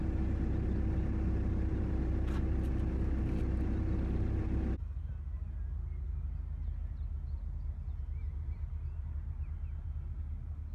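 Outdoor background: a steady low rumble with a constant hum, which cuts off suddenly about four and a half seconds in. After that a quieter steady background remains, with faint bird chirps.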